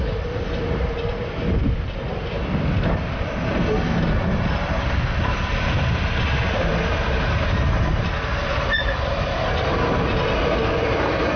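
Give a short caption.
Midland Railway 4F 0-6-0 steam locomotive No. 43924 rolling slowly along on its own, tender first, its wheels clicking over the rail joints. It grows louder as it draws alongside.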